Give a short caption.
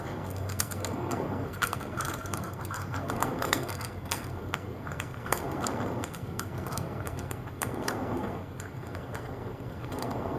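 Stainless-steel worm-drive hose clamps being handled and adjusted on a silicone hose: irregular small metallic clicks and ticks.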